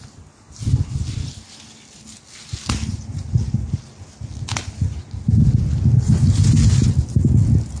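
Hand pruning shears snipping broad bean stems, a few sharp clicks spread through the clip, amid dull rustling of the bean plants being gripped and cut close by, busiest in the second half.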